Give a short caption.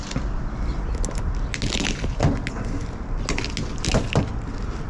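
Garden shears snipping through the tough scales down the top of a longnose gar's back: a run of irregular sharp cracking snips.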